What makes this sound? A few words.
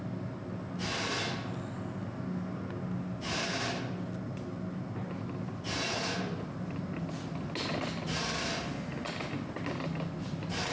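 machinery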